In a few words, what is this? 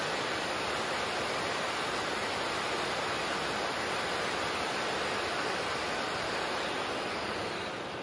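firework fountain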